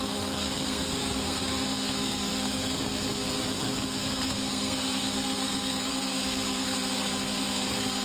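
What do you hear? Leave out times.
Hexacopter's electric motors and propellers humming steadily in flight, heard from the onboard camera, over a constant hiss. The pitch wavers slightly a few times as the motors adjust speed.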